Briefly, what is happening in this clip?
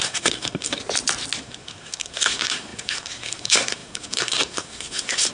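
Sheet of sandpaper crinkling as it is wrapped around a steel tube, and tape being pulled off its roll and torn, with irregular rustling and sharp handling clicks.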